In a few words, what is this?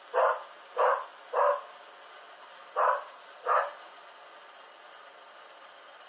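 dog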